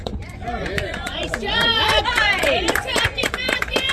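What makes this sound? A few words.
baseball bat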